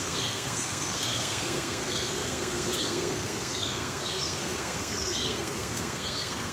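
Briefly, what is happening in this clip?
Woodland ambience.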